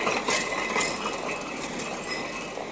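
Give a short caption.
A tram rolling along street rails, its wheels clattering over the rail joints.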